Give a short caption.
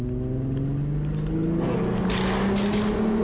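Engine of a VR6-swapped Mk3 Volkswagen pulling hard through a gear, heard from inside the cabin, its pitch rising steadily.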